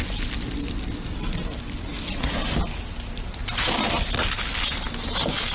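A gloved hand rustling and digging through damp shredded-paper bedding and compost in a worm bin, with scattered crackles. A louder stretch of rustling comes about three and a half seconds in, and a sharp click follows shortly before the end.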